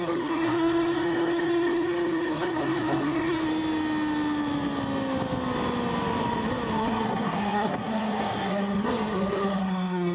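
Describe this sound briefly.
Sport motorcycle engine heard from the rider's seat.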